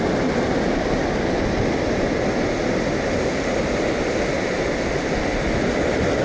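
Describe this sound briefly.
Sea waves washing and breaking against a rock seawall, with surf in the background and wind on the microphone.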